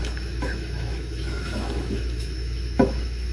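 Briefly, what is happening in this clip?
Wooden spatula stirring thick dal in an open pressure cooker.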